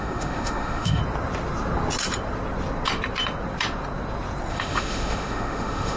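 Tableware clinking at a dining table: irregular sharp clicks of chopsticks, plates and glasses over a steady background of eatery noise, with several clicks close together around one and a half seconds in and again from two and a half to three and a half seconds in.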